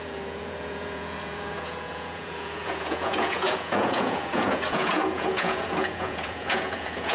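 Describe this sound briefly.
Komatsu PC55MR mini excavator's diesel engine running steadily under load, with four bursts of clattering and scraping as the steel bucket digs into and shifts a pile of broken concrete and stone rubble.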